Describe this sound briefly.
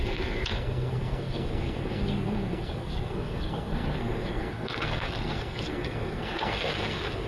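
Water splashing and sloshing as a hooked freshwater drum (sheepshead) is drawn to the bank and scooped up in a landing net, with scattered light clicks and taps.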